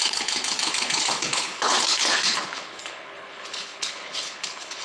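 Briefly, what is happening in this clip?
Small orange wind-up walking toy, its clockwork clicking rapidly and steadily as it runs.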